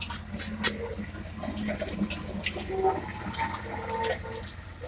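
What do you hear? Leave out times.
A cat eating, its chewing making a run of small irregular clicks.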